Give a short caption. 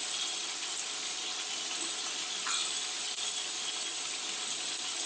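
Chicken pieces deep-frying in hot oil: a steady, dense sizzle.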